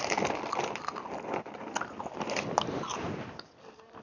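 Crunchy biting and chewing of Cheez-It crackers: a dense run of sharp crackling crunches that thins out to a few scattered clicks for the last second or so.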